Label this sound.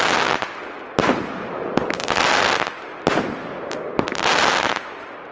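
firework battery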